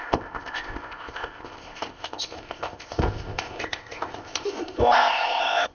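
Table tennis ball clicking off the rackets and table at an irregular pace during a doubles rally, over a low background hum of the hall. A loud voice breaks in during the last second.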